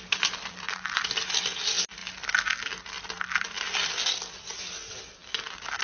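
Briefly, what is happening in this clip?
Dry, brittle shaved soap flakes and curls crunching and crackling as hands squeeze and press them: a dense run of rapid crackles.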